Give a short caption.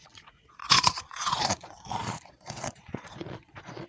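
Close-miked chewing of a crunchy krupuk cracker with fried instant noodles.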